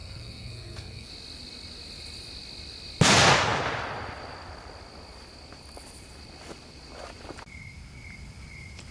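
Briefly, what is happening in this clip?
A homemade spherical salute detonating.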